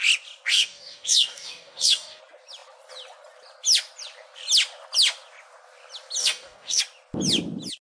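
Alpine choughs calling from a flock in flight: about a dozen high, whistled calls, each sliding steeply downward, some overlapping, that stop about seven and a half seconds in. A brief low rumble comes just before they stop.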